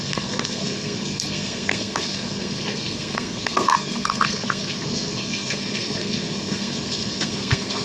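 Steady rain hiss with scattered sharp taps and clicks over it. A brief cluster of louder clicks comes about three and a half seconds in, and a single one near the end.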